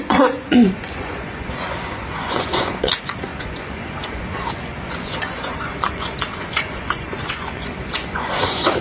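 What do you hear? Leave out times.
Close-miked eating of spicy stir-fried noodles: slurping and chewing, with wooden chopsticks clicking against a ceramic bowl.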